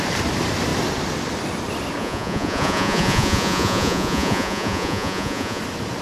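Ocean surf breaking and washing up a sandy beach, with wind buffeting the microphone. A wave swells louder about two and a half seconds in, then eases off.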